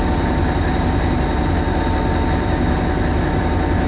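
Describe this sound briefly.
A Hastings DEMU power car's English Electric 4SRKT four-cylinder diesel engine running steadily, heard from the driving cab, a deep even rumble with a thin steady high whine over it.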